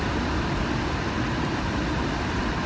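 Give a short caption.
Steady rush of water pouring from a dam spillway gate and running as fast current through the river below, an even roar that does not change.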